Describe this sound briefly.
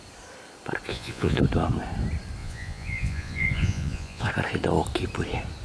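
A man's quiet whispering and breathing, in short broken phrases.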